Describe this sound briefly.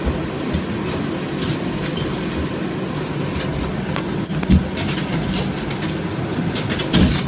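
Tram passenger-compartment sound.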